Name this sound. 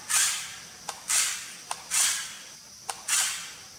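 RC car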